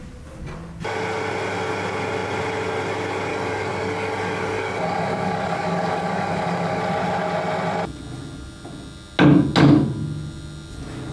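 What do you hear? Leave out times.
Metal workshop handling sounds: a few clunks and knocks as parts are worked on an electric motor and its pulley.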